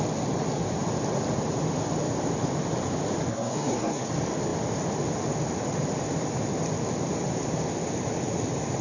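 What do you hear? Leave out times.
Waterfall water rushing over and between boulders in a forest stream.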